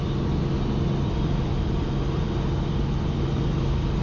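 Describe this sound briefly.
Helicopter running steadily: a constant low drone with a strong hum and no change in pitch or level.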